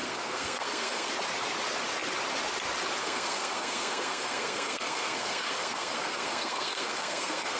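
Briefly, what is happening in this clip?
Steady rushing of a flowing stream, with scattered faint sharp clicks over it.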